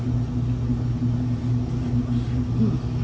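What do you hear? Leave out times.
A steady low hum.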